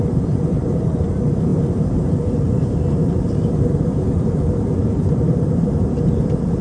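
Airliner cabin noise in flight: the engines and the airflow make a steady low rumble, with a faint even hum above it.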